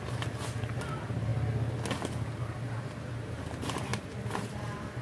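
Crumbly manure scattered by hand onto soil: soft patter with a few short sharp rustles near the start and about three and a half seconds in, over a steady low hum.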